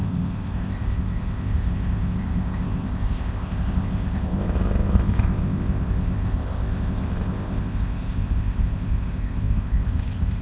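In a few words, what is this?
diesel locomotive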